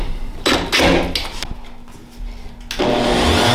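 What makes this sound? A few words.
router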